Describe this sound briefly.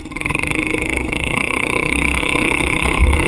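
Dirt bike engine running under load, revving up and down with the throttle as the bike is ridden over a rough trail. Sharp knocks from the bike hitting bumps come through now and then.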